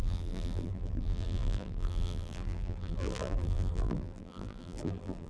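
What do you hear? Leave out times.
Low rumble of wind and water against a small fishing boat's hull.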